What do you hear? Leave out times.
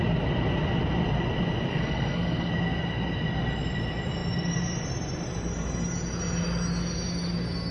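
Toronto Rocket subway train pulling into the station.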